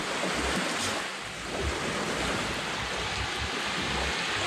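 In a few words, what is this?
wind and surf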